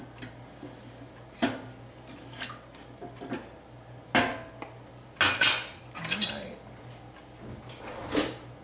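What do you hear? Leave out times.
Wooden spoons knocking and scraping against an enamelware roasting pan as a pork roast is turned over in it, with scattered sharp clatters.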